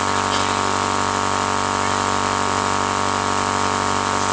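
Steady background hum of several even tones with a hiss over it, unchanging throughout: the noise floor of the amplified hall and its sound system while the preacher is silent.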